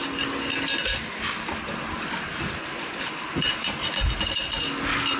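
Light metallic clicks and clinks of small hardware being handled: a 3D printer limit switch with its T-slot nuts and screws being fitted to the aluminium frame. The clicks come in scattered clusters, about a second in and again around four to five seconds in.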